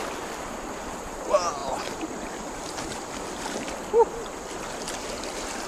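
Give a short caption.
Steady wash of moving water under a thin, high, steady insect drone.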